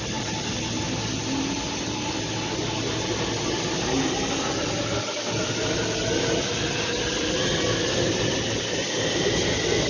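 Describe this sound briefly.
Shanghai Metro train moving along the platform, its rumble overlaid by a motor whine that rises slowly in pitch.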